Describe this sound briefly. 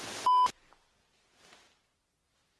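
Automatic car wash running: a steady hiss of water spray and spinning brushes.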